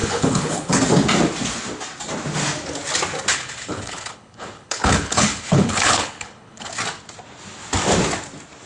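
Plastic food containers clacking, knocking and scraping as they are handled and stacked in and on a chest freezer, in irregular bumps with the sharpest knocks about five to six seconds in.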